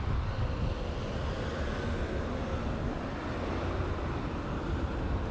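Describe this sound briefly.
Wind buffeting the microphone and road rumble while riding a Segway GT2 electric scooter.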